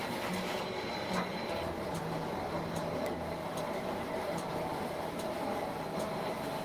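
Steady rumbling roar of a fired cooking range, with food sizzling in shallow metal trays and faint light clicks of utensils on the metal.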